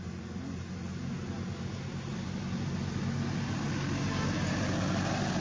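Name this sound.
vehicle engine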